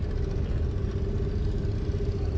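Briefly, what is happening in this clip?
Boat engine idling steadily: a constant low rumble with a steady hum that does not change pitch.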